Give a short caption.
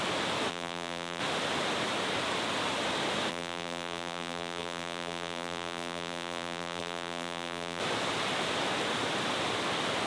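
Roaring water of a small cascade on a boulder-strewn mountain stream, rushing steadily over and between the rocks.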